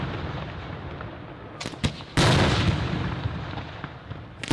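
Aerial firework shells bursting: three heavy booms about two and a half seconds apart, each trailing off in a long echoing rumble, with a couple of small sharp pops shortly before the middle one.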